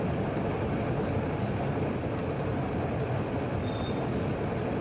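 LG front-load washing machine in its tub-clean cycle, the drum spinning fast in one direction with water and foam churning inside: a loud, steady machine rumble and wash of water noise.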